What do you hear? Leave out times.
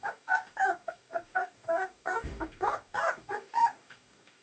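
Young Kuvasz puppies about 18 days old yelping and yipping.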